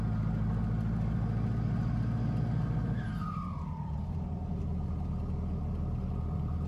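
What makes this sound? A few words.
truck engine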